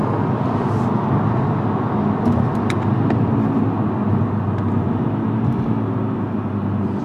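Engine and road noise inside the cabin of a moving 2022 Honda Civic: a steady hum with tyre noise, with a few faint clicks about two and a half seconds in and a slight change in engine pitch near the end as gears are stepped with the paddle shifters.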